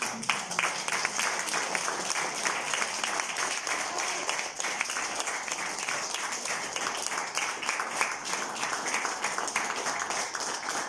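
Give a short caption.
Audience applauding.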